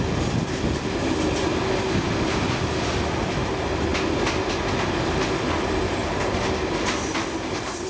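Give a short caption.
A Class 66 diesel freight train roaring through at speed: a long rake of flat wagons loaded with concrete sleepers rumbling and clattering steadily past.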